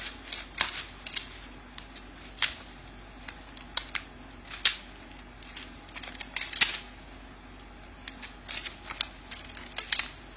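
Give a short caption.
Paper banknotes (US $100 bills) being handled and flicked through by hand.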